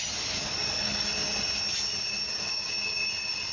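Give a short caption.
Railroad cars rolling past with their steel wheels squealing, several high, shifting tones that come and go over a steady rumble from the train.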